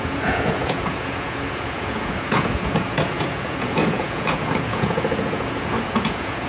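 Scattered sharp clicks and taps of stiff copper house wiring and a wire nut being pushed and folded back into an electrical outlet box, with a short quick rattle a little past halfway.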